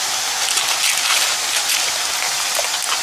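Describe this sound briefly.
Clams being dropped into a rock-boiled soup in a deer-hide pot, their shells clicking and clattering in a string of sharp ticks, over a steady hiss.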